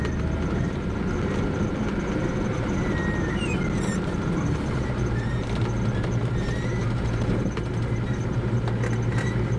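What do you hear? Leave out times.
Pickup truck driving on a gravel road, heard from inside the cab: a steady engine drone under tyre and road noise.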